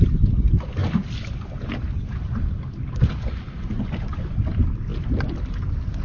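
Wind buffeting the microphone on a boat, a steady uneven low rumble, with small waves lapping and slapping against the hull in scattered short splashes.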